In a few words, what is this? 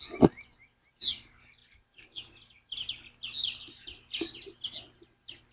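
rooster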